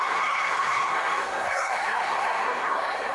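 A large theatre audience laughing, a mass of voices that slowly dies down.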